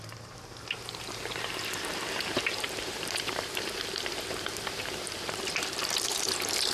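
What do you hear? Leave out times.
Flour-battered chicken legs deep-frying in hot oil in a wok.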